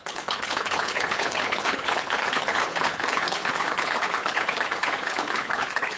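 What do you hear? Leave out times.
Congregation applauding.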